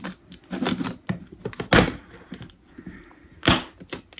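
Scissors clicking and snipping at the plastic wrap of a cardboard box: a scatter of sharp clicks, with two louder snaps, one about two seconds in and one nearly two seconds later.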